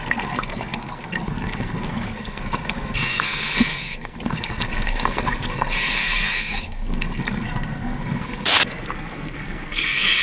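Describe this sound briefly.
Scuba diver breathing through a regulator, heard underwater.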